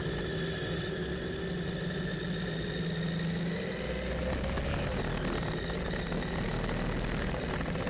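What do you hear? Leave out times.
Motorcycle engine pulling away and accelerating through the gears: its pitch climbs slowly.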